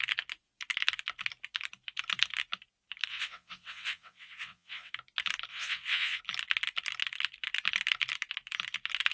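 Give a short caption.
YUNZII YZ87 gasket-mount mechanical keyboard with YUNZII Milk linear switches and PBT double-shot keycaps being typed on quickly.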